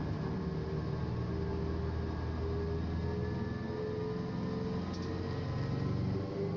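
Race car engine heard from inside the cockpit, running at a steady low speed with an even drone, its pitch beginning to climb near the end as the car picks up speed.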